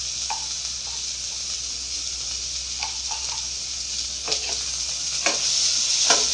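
Spiced grain, chickpeas and potato pieces sizzling in oil in a nonstick wok, a steady high hiss. From about four and a half seconds in, a wooden spatula stirs the mix, adding scrapes and clicks against the pan and making the sizzle louder.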